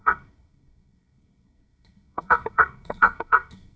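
Short, sharp clicks as online chess moves are played quickly with a computer mouse: two just after the start, then a quick run of about seven between two and a half and three and a half seconds in.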